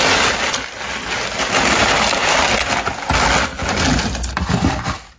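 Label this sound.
packaging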